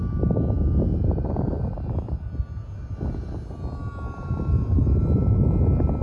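Distant whine of an RC model plane's small E-flite BL180 brushless electric motor and propeller in flight, a thin steady tone whose pitch rises near the end. Heavy wind noise rumbles on the microphone underneath.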